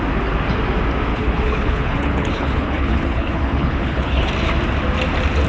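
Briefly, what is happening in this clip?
Steady outdoor background rumble, heaviest in the low end.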